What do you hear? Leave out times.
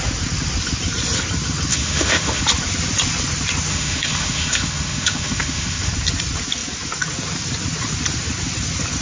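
Wind rumbling on the microphone.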